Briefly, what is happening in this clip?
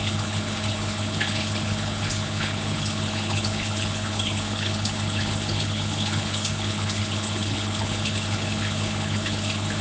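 Aquarium air stone bubbling steadily, a continuous fizzing hiss with faint scattered pops, over the steady low hum of the air pump feeding it.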